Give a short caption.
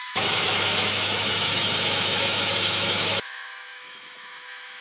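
Woodworking power tools working plywood in quick succession, the sound changing abruptly from one machine to the next: a drill press boring with a Forstner bit, a bandsaw cutting out parts, and a disc sander shaping a small piece.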